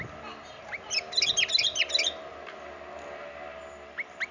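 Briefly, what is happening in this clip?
Sooty-headed bulbul (kutilang) singing: a few single short upslurred notes.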